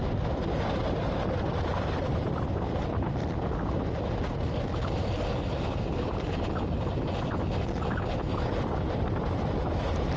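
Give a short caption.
Loud, steady wind noise rushing over the microphone, an even roar with no break or change.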